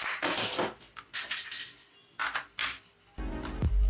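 Plastic toy guns clicking and clattering as a toy rifle is handled and set down among them, a dense run of clicks at first and then a few single knocks. Near the end a low rumble comes in for about a second.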